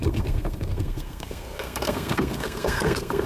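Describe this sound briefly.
Handling noise: rustling with irregular knocks and clicks as the camera rubs on clothing while someone works under the dashboard wiring.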